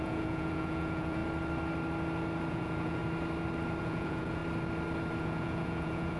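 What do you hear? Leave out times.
A Bell OH-13 Sioux helicopter's piston engine and rotor running steadily, heard from inside the cockpit. The pitch shifts slightly as the helicopter lifts off and climbs.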